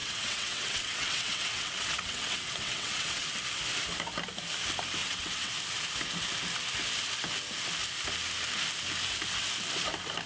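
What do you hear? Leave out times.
Minced beef and onions sizzling as they brown in a hot pan, a wooden spoon scraping and stirring through the meat.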